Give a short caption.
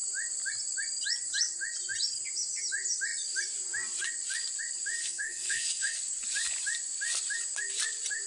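Birds calling in a plantation over a steady high-pitched insect drone.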